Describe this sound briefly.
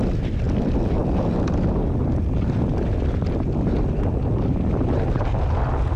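Mountain bike rolling fast over rough trail, wind rumbling steadily on the camera microphone with many small clicks and rattles from the bike over the ground.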